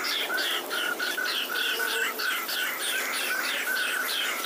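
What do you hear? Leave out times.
Rapidly repeated bird calls, white-breasted waterhen (ruak-ruak) calls played back from an mp3 as a trapping lure.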